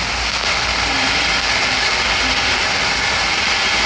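Steady hiss with a low hum from the soundtrack of a 1932 sound film, with no speech.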